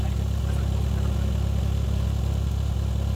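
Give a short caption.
Vermeer mini skid steer's engine running steadily.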